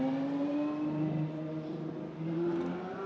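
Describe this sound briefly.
Aston Martin 6.0-litre V12 of a Lola-Aston Martin B09/60 LMP1 race car accelerating.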